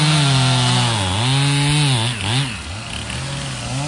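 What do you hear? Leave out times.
Two-stroke chainsaw cutting cedar.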